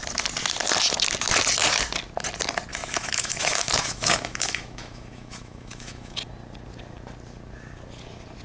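A foil trading-card pack wrapper being torn open and crinkled by hand, a dense crackling for about five seconds. It then gives way to faint handling of the cards.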